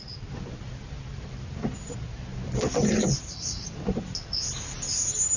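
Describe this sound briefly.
Orange-headed thrush calling.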